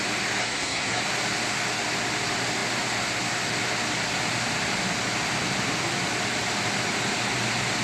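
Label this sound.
background noise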